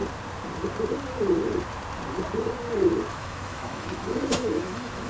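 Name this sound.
pigeon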